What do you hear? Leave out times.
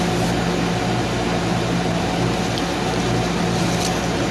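Steady low room hum, with a few faint ticks as a needle and floss are pulled through stamped cross-stitch fabric.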